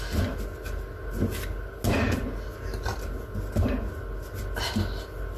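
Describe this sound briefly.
Hands rolling and pinching a log of bread dough on a silicone baking mat: soft rubbing and scattered light taps.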